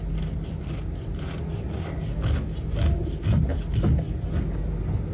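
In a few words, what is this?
knife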